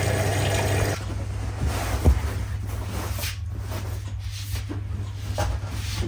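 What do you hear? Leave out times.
Top-loading washing machine filling.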